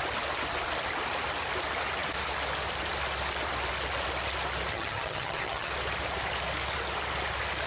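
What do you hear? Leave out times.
Shallow rocky creek running, a steady rushing of water over stones.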